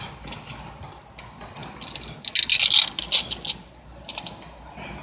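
Fast-food packaging being handled, with a short burst of crackling and clicking about two and a half seconds in, over a faint steady low hum.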